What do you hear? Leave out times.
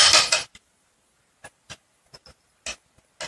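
Metal bail drawer pull on a wooden dresser being batted by a cat's paw and clacking against the drawer front.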